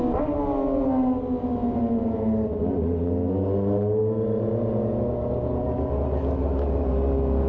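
Kawasaki ZX-25R's 249 cc inline-four through a straight-piped GP-style exhaust, the engine note falling steadily in pitch for about three seconds as the bike slows. It then rises briefly and settles into a steady, lower note at low speed.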